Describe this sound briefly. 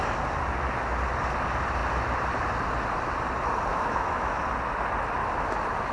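Steady outdoor background noise, an even rush with a fluctuating low rumble underneath, with a few faint ticks.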